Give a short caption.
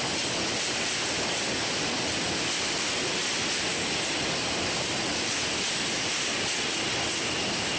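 R160A subway train pulling into an elevated station and passing close by.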